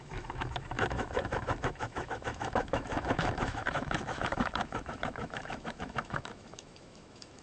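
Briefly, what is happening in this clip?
Underwater sound picked up by a spearfisher's camera.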